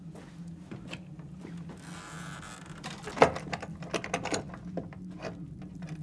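Clicks and knocks of a wooden shed door being opened and handled, with one sharp knock about halfway followed by a quick run of smaller clicks, over a steady low hum.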